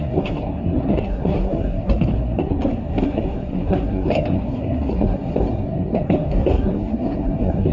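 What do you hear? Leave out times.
Garden-scale model train running along its outdoor track, heard from on board: a steady wheel rumble with frequent clicks over the rail joints.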